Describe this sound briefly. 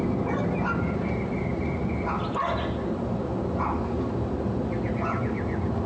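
A dog barking on and off, with small birds chirping.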